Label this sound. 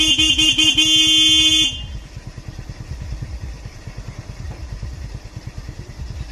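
vehicle horn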